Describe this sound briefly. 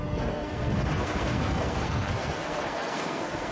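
Tour boat's engine running with a steady hum and a few held tones, wind buffeting the microphone in low gusts.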